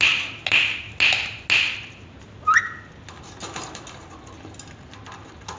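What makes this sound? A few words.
parakeet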